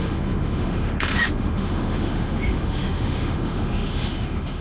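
A camera shutter clicks once, a quick double click about a second in, over a steady low outdoor rumble with a few faint bird chirps.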